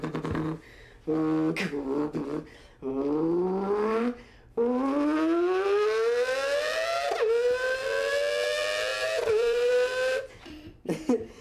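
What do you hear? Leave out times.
A man's mouth imitation of a Mazda 787B four-rotor race car: a buzzing vocal engine note that climbs in pitch through the gears, dropping back at each upshift several times.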